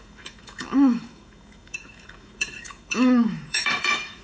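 Knives and forks clinking and scraping on ceramic dinner plates as meat is cut, with the sharpest clinks near the end. Twice a short hummed voice sound rises and falls in between.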